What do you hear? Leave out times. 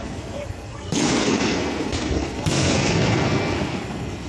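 Fireworks display.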